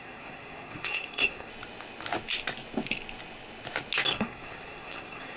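Small shrink-wrapped card boxes being handled on a table: a few sharp clicks and knocks of cardboard and plastic wrap, the loudest about one and a half seconds in and again around four seconds in.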